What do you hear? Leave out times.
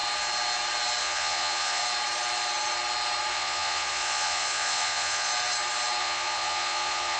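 Wet tile saw running steadily while its blade grinds the uneven cut rim of a glass bottle level, with several brief louder grinding spells as the glass is pressed against the blade.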